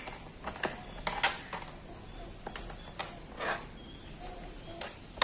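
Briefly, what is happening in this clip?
Scattered clicks and knocks of a screwdriver and hands working on a laptop's plastic underside.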